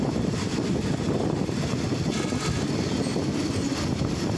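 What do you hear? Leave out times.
Passenger train carriage running on the rails, heard through an open window: a steady low rumble with wind rushing past.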